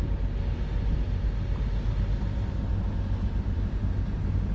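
Steady low rumble of a sailing yacht's inboard diesel engine running as the boat motors along.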